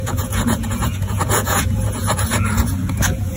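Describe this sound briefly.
Pen writing on paper: faint, irregular scratching strokes as words are written by hand.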